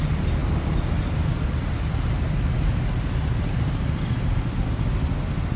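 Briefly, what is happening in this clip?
Tracked excavator's diesel engine running steadily with a deep rumble.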